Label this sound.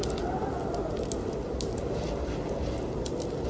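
crackling noise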